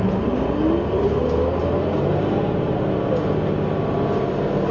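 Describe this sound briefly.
Diesel engine and drivetrain of a 2008 New Flyer D40LF transit bus heard from inside the cabin as the bus pulls away and accelerates, over steady road noise.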